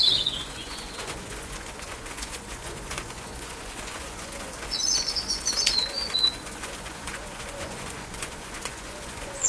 City garden in the rain
Sunday morning in the garden. The rain comes and goes, you can hear different birds, traffic passing and a plane flies over.
Olympus LS-5, internal mics, deadcat
aeroplane, ambience, birds, city, field-recording, garden, plane, rain, traffic